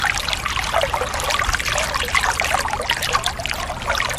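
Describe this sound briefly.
Steady sound of running, trickling water, like a small stream.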